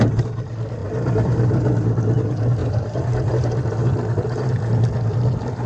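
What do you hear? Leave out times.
Yamaha V6 175 outboard motor running with a steady low hum.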